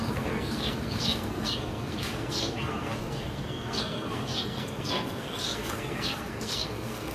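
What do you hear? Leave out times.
Pigeon squabs peeping.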